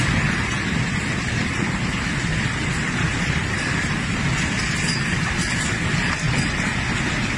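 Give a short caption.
Hail falling steadily: a dense, even patter with a few small ticks.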